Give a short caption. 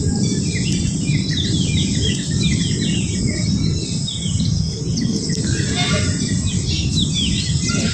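Small birds chirping, many short, quick chirps overlapping throughout, over a steady low rumble.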